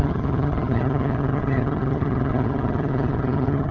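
Yamaha R15 motorcycle's single-cylinder engine idling steadily, heard close up.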